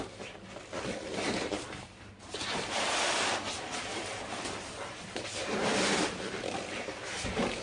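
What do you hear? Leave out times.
Styrofoam packing blocks rubbing and scraping against a cardboard carton in several separate bursts as the packed appliance is worked out of its box.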